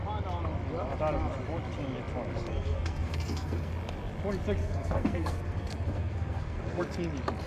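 Background chatter of several people talking at once, too faint to make out, over a steady low rumble.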